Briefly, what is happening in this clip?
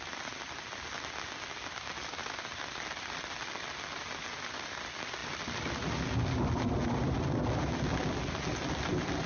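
Steady rain falling.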